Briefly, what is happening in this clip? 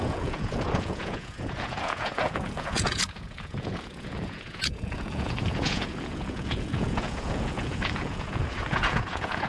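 Mountain bike riding over a rocky trail: wind buffeting the microphone and tyres rumbling over rock, with a few sharp knocks and rattles from the bike.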